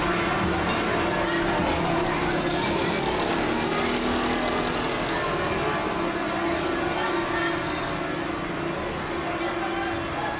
Ναυάρχου Παναιτίου, Τήνος, Ελλάδα - Soundscape consinisting of church bells and horns at the end of the Holy Procession of St. Pelagia.
Anniversary of the Vision of Saint Pelagia.
At the end of the Holy Procession boats and buses using their horns at the same time with the church bells to participate in the celebration. Also, you can listen some children playing near the recording, a game with lids of refreshments
This is a Recording made by the soundscape team of EKPA university for KINONO Tinos Art Gathering.
Recording Equipment:Zoom Q2HD
Tinos, Greece, 23 July 2018